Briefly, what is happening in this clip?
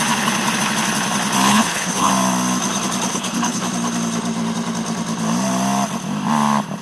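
Aixro Wankel rotary kart engine on track at full throttle, its pitch climbing steadily along the straights and dropping sharply each time the driver lifts off for a corner, several times over.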